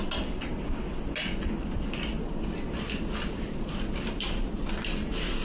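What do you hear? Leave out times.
Eating rice by hand from metal plates and a large metal bowl.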